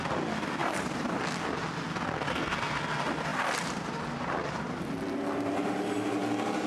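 Race truck engines running hard in a pack, revving up and down, with a sharp crack about three and a half seconds in. Later one engine holds a steady pitch.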